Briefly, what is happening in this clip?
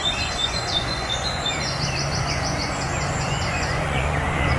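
Small birds chirping and trilling over a low rumble.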